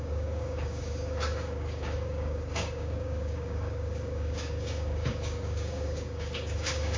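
Light, scattered clicks and taps of food being handled at a kitchen worktop, more frequent in the second half, over a steady low hum with a constant mid-pitched tone.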